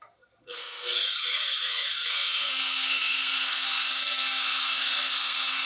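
Cordless drill driving a Time-Sert installer tool into a thread insert in an aluminum engine block. It starts under a second in, its motor pitch wavers up and down, then settles into a steady run. The pitch changes mark the stages of the install: the installer threading into the insert, then the insert threading into the block and locking in.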